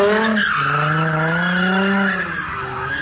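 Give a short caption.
Nissan 350Z's 3.5-litre V6 revving hard.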